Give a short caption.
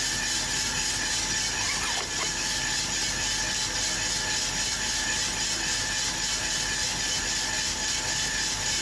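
Aillio Bullet R1 V2 coffee roaster running mid-roast, its fan and rotating drum making a steady whir with a regular swishing pulse of coffee beans tumbling in the drum.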